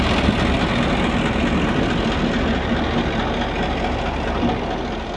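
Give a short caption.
NZR Da-class diesel-electric locomotive's EMD 567 two-stroke V12 diesel engine running steadily with a deep low rumble. It slowly fades as the locomotive moves away.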